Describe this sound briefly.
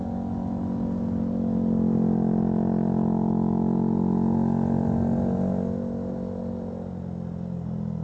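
Honda CB125R's single-cylinder engine through a LeoVince LV One Evo aftermarket exhaust, heard from the rider's seat.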